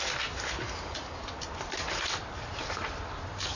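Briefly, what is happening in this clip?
Thin glossy catalogue pages being turned by hand one after another.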